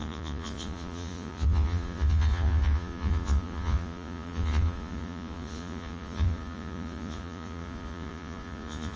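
Computer keyboard typing: irregular keystrokes, with a run of heavier, thudding keypresses about one and a half to four and a half seconds in. A faint steady electrical hum sits underneath.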